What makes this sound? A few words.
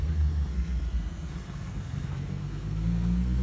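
vehicle engine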